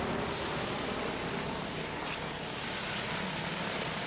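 DJI T40 crop-spraying drone's propellers running with a steady whir.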